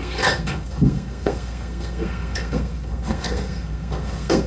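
A few short, sharp knocks and clatters, about four, the loudest near the start and near the end.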